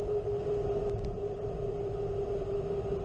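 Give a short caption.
Wind rushing over a bike-mounted GoPro with the rolling noise of a gravel bike's tyres on rough, cracked asphalt. A steady hum runs through it, drifting slightly in pitch.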